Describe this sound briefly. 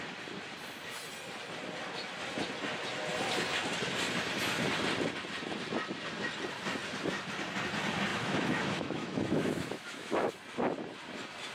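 Loaded coal hopper cars of a freight train rolling past: a continuous wheel-on-rail rumble with scattered clicks and knocks as the wheels pass over the track.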